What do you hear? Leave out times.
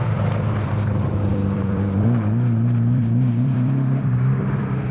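Ford Escort RS rally car driving past at speed.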